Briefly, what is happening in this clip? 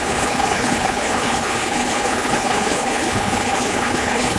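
Compressed-air paint spray gun hissing steadily as it sprays paint onto a car's body panels.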